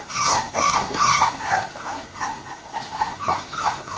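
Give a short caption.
Three-week-old puppies whimpering.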